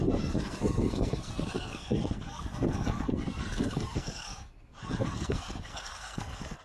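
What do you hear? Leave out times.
Toy-grade 1/16-scale rock crawler RC car's electric motors and gearboxes whining in uneven surges while its tyres scrabble through loose dirt on a climb.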